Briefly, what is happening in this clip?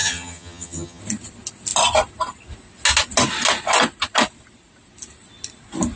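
Sharp clicks and clacks of a TV main board and its metal parts being handled and set onto the sheet-metal back chassis.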